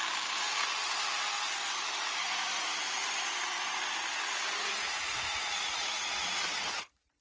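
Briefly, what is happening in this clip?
Small cordless one-handed mini chainsaw cutting through a dead tree branch.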